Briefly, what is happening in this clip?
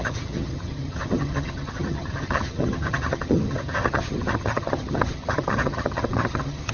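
A pen handwriting Chinese characters on a sheet of paper: a steady run of short scratching strokes.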